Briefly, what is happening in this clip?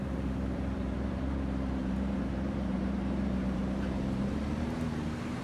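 Lamborghini Urus twin-turbo V8 engines pulling away in several short cut-together passes, revs rising again and again through upshifts.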